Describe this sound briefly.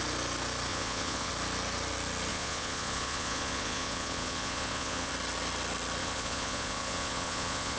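Engine of a TurboSawmill Warrior swing-blade sawmill running steadily under load as its circular blade cuts along a log, with a high, steady hiss from the blade in the wood.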